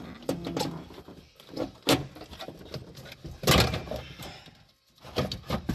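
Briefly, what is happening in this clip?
Irregular clicks, knocks and rattles of hard plastic car interior parts being handled and worked loose.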